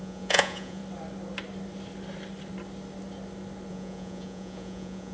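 A metal spoon clinking against a metal baking sheet while spooning wonton filling: one sharp clink about half a second in, a lighter tick about a second later, then a few faint ticks. A steady low hum runs underneath.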